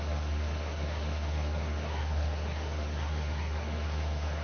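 Stationary diesel passenger train running at the platform: a steady low drone with an even hiss over it.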